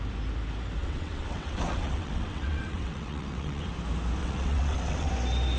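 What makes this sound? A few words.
dump truck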